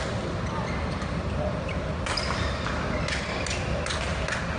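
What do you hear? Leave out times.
Badminton rackets hitting a shuttlecock.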